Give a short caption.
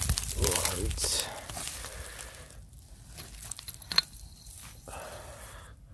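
Gloved hand scraping and raking through loose cinder-ash soil, with roots tearing and gritty clinker crunching as a glass bottle is uncovered.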